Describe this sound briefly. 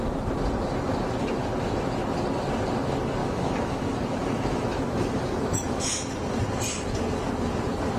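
Small diesel shunting locomotive heard from inside its cab, its engine running steadily with the rumble of the wheels on the track as it moves along.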